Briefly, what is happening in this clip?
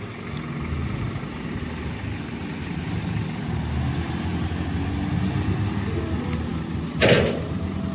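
Engines of a John Deere 3350 tractor and a stuck Isuzu truck running during a chain tow.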